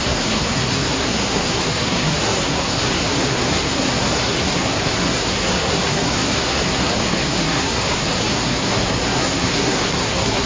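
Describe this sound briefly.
The Weissbach mountain stream rushing through a narrow limestone gorge as white water: a steady, loud rush with no break.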